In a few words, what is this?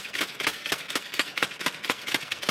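power hammer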